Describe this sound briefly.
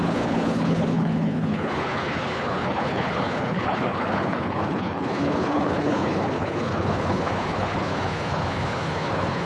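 Trucks driving past on a road.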